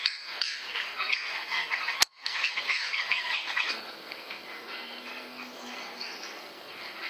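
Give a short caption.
Many small birds singing and chirping together in a busy chorus.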